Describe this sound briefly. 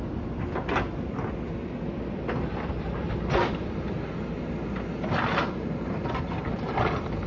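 JCB backhoe loader's diesel engine running steadily under load as it digs.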